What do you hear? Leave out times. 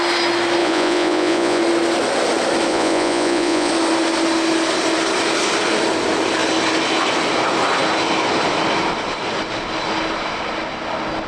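Twin turbofan engines of a Condor Boeing 767-300 at taxi power as the airliner rolls past.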